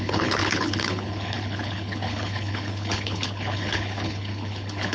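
Siemens washing machine taking in water: a steady low hum from the inlet valve with water rushing, starting suddenly, and a few light clicks about half a second in.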